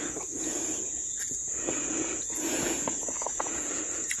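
Crickets trilling in a steady, high-pitched continuous chorus, with a few faint clicks in the second half.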